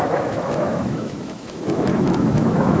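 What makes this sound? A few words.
jet aircraft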